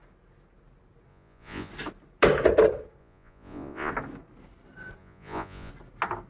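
Irregular handling knocks and scrapes of plastic water pipe and fittings being worked by hand, the loudest cluster about two and a half seconds in, then a few sharper knocks near the end.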